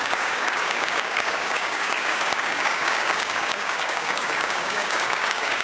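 Concert audience applauding: dense, even clapping that holds steady.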